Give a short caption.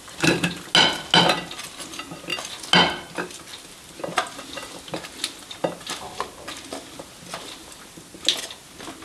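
Salad tipped and scraped out of a glass bowl onto a plate: scattered knocks and clinks of the glass bowl against the plate.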